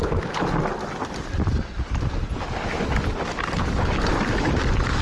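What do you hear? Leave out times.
Mountain bike riding down a dirt singletrack strewn with dry leaves: wind buffeting the action camera's microphone as a continuous low rumble, with tyre noise and frequent clicks and rattles from the bike over bumps.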